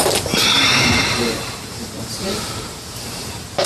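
A person breathing out near the microphone, a short breathy hiss, with a light click at the start and another near the end.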